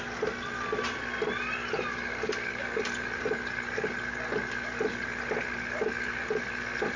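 Aquarium air bubbler running: a steady bubbling from the tank's LED-lit bubble column, with a soft regular pulse about twice a second.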